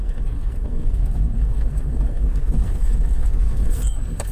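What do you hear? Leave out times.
Nissan Patrol GU's newly reconditioned ZD30 four-cylinder diesel engine running as the truck drives slowly over a rough dirt track, heard from inside the cab over a low rumble.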